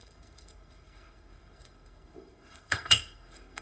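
Fabric scissors making a few faint snips through lace, then set down with two sharp metallic clacks about two and a half seconds in, the second ringing briefly, and a lighter click just after.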